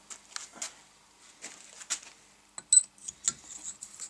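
Light handling of a valve in a Sabb J2 diesel cylinder head: a few faint metallic clicks and taps, with one sharp click shortly before three seconds in.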